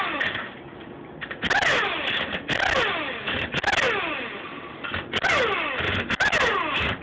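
Handheld power wrench run in about six short bursts, its motor whirring and winding down in pitch after each trigger pull, backing bolts out of a Ford A4LD transmission's valve body.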